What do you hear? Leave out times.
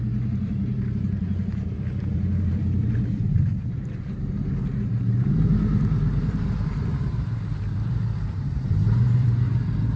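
Pickup truck engine working under load as it tows a loaded gooseneck trailer, pulling on its front wheels only. The engine note rises and falls in steps as it works through the manual gearbox.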